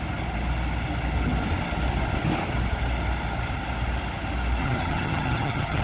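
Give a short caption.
Genie telehandler's diesel engine idling steadily, a low rumble.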